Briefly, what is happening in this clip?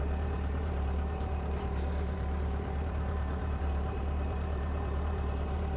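Tractor engine running steadily with a strong low hum while it drives an air-blast orchard sprayer that is blowing spray into the trees.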